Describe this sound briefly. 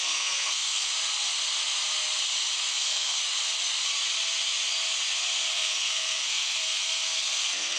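Angle grinder with a sanding disc grinding walnut to shape a spoon.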